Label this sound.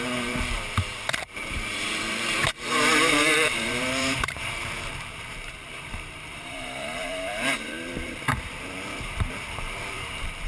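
motorcycle engine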